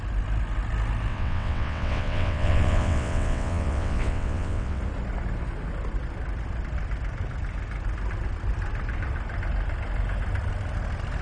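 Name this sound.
tractor engine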